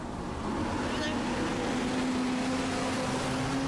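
Heavy truck driving past close by on a busy road, its engine a steady low drone over general traffic noise, growing louder as it draws level.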